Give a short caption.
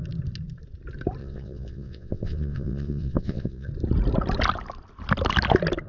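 Water heard through a camera submerged at night.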